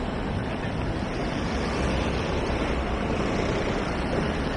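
Steady city road traffic: cars and small box trucks driving past over a wide pedestrian crossing, with a constant low rumble and tyre noise.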